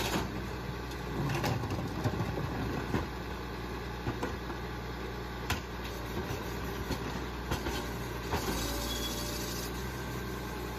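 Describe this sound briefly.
Diesel engine of a Labrie Expert split-body side-loading garbage truck running steadily while its hydraulic cart tipper lifts and dumps trash carts into the hopper, with repeated knocks and clangs of carts and tipper arm and short hisses.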